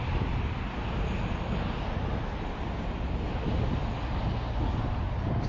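Wind buffeting the microphone in a steady low rumble, with a few faint clicks near the end.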